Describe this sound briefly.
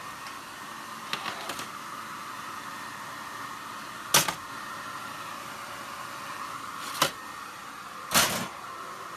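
A steady appliance-like hum in a kitchen.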